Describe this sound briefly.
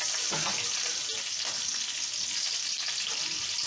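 Masala-stuffed red chillies sizzling steadily in hot mustard oil in a kadai, with a couple of soft knocks as chillies are set into the pan.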